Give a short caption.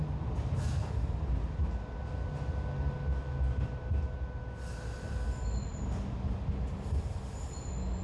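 Kawasaki-built light rail train running along the track, heard from its trailer car: a steady low rumble of wheels on rail under a faint electric hum, with several sharp clacks as the wheels pass over rail joints or points.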